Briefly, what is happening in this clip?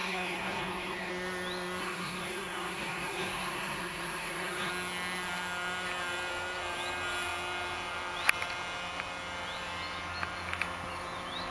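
Radio-controlled model airplane's motor and propeller whining steadily in flight. The pitch creeps up.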